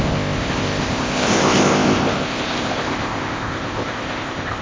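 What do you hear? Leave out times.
Ocean surf.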